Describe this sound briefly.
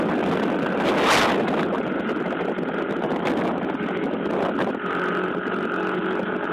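Small four-stroke pit bike engine running as the bike rides past, its pitch drifting up and down with the throttle.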